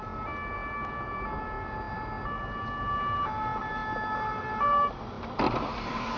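Fire engine siren sounding two tones that alternate, switching between a higher and a lower note about once a second. It gives way suddenly, about five seconds in, to a steady drone of road and engine noise.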